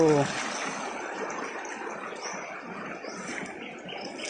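Steady rush of a small stream running over rocks, growing slightly fainter.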